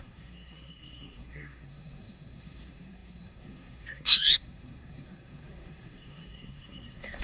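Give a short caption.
A sunbird calling.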